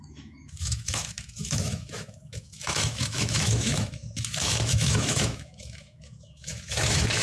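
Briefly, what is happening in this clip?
Crisp lettuce leaves torn apart by hand in a run of loud ripping bursts.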